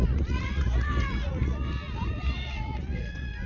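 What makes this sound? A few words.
softball bat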